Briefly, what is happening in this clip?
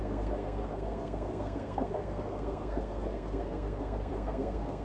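Aquarium water trickling steadily, with a low steady hum underneath.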